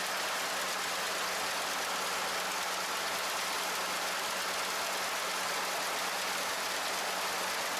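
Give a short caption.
Combine harvester's engine running steadily: a loud, even drone with a constant low hum.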